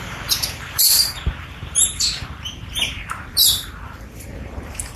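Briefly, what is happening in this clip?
A young macaque eating a piece of food it holds in its hands: irregular short, crisp crunching and crackling sounds.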